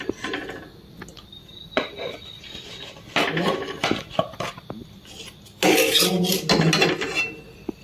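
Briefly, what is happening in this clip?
A metal spoon scraping and clinking against an aluminium kadai and knocking on a plastic jar as sticky pickle is ladled across, in several short bursts of clatter with pauses between.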